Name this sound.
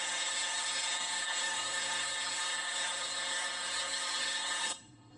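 TIG welding arc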